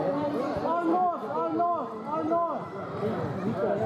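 Several voices shouting and chattering at once at a youth grappling match: coaches and spectators calling out, with three loud drawn-out shouts between about one and three seconds in.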